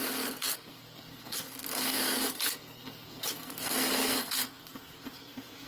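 Ruben's industrial bartack sewing machine stitching bartacks through webbing strap on doubled denim: three quick sewing cycles of under a second each, one after another. Each cycle ends with a sharp clack, and a second clack comes shortly before each next cycle starts.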